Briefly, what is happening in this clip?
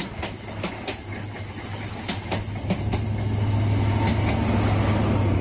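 High Speed Train passing at low speed: the diesel engine of a Class 43 power car hums loudly. The Mk3 coaches follow with a run of wheel clicks over rail joints and points.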